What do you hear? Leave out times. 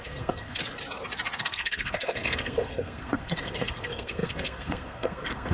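Irregular clicks, clinks and light knocks as rubber roller wheels and copper spacer tubes are slid onto a lawnmower's roller shaft and set down on a rubber mat.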